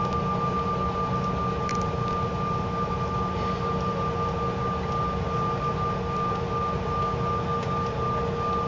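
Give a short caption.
Cabin sound of a Bombardier CRJ900 regional jet taxiing with its engines at idle: a steady high whine over an even low rumble, with no change in power.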